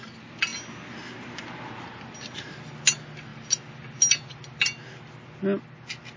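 Scattered metal clicks and clinks as steel pins and brackets of a John Deere 1025R AutoConnect deck linkage are handled and worked loose, over a steady low hum.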